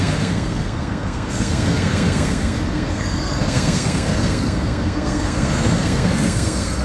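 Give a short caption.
Freight cars of a Union Pacific double-stack container train rolling past, a steady rumble of steel wheels on rail with short, high-pitched wheel squeals now and then.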